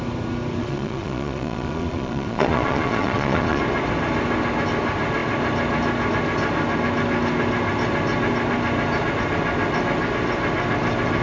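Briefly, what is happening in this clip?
Monarch metal lathe running steadily, its motor and gearing humming.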